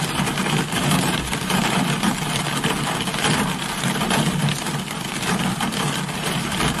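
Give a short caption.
Steady rain falling on a car, a dense patter of drops with frequent sharper individual hits.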